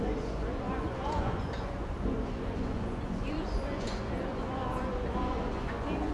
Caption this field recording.
no longer a turkish restaurant, since the owner changed recently. in front of the cafe, listening to the saturday afternoon ambience, a singer, visitors of the new weekend market, neigbours, cars. a bright autumn day.